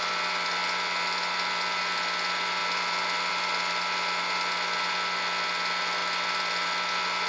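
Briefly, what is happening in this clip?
Film projector running steadily, its claw mechanism and motor giving a constant mechanical whirr and rapid clatter with fixed tones.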